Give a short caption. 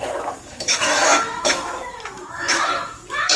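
Long stainless-steel ladle stirring thick coconut gravy in a steel pan: repeated scraping, sloshing strokes against the pan's sides and bottom.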